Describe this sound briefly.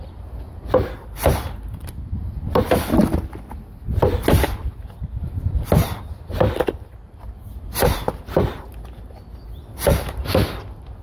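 Axe blows biting into a log in an underhand standing chop, a Gränsfors Bruk axe and a Tuatahi racing axe cutting the same wood.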